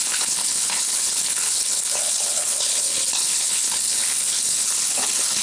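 Chopped shallots, garlic, chillies and onion sizzling in hot oil in a wok, with a metal spatula clicking and scraping against the pan as they are stirred.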